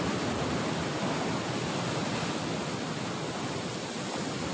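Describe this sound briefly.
Ocean surf breaking and washing onto the shore below: a steady rush of waves with no distinct events.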